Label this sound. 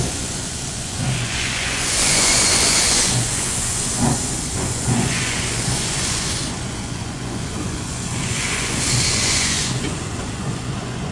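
steam locomotive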